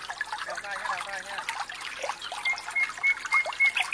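Pool water splashing and trickling close by as a swimmer strokes toward the microphone, with children's voices in the background.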